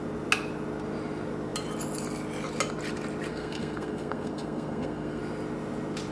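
Metal serving spoon clinking against a white ceramic plate while salad is served onto it: one sharp clink about half a second in, then a few lighter clinks and taps, over a steady low hum.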